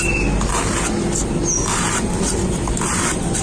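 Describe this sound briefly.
Peeled ridge gourd being sliced against a boti, a fixed upright kitchen blade.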